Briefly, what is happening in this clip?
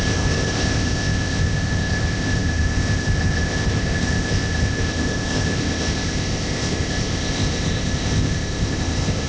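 Helicopter in flight heard from inside the cabin: steady, loud rotor and engine noise with a thin high whine running through it.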